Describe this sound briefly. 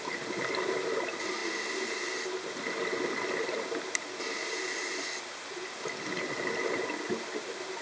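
A scuba diver breathing underwater through a regulator.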